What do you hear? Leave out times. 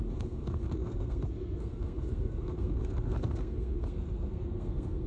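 Car driving at steady speed, heard from inside the cabin: a loud, even low rumble of engine and tyre road noise, with scattered faint ticks.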